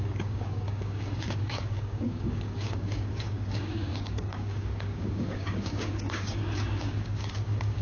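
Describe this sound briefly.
Lop-eared rabbit chewing and biting a hand-held strawberry: a quick, irregular run of small clicks and crunches over a steady low hum.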